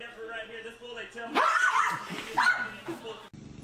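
A dog whining and yelping, loudest in two cries about halfway through, with a person's voice mixed in.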